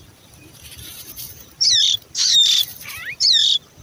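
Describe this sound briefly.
Skylark nestlings giving short, high, downward-sliding begging calls, with the gape open for food.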